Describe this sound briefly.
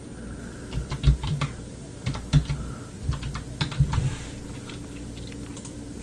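Typing on a computer keyboard.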